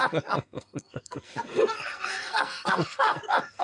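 People laughing in short, broken bursts.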